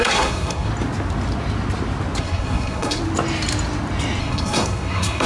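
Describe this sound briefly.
Garden tools clattering and clinking as they are laid into a collapsible wagon, their handles and heads knocking on its metal frame.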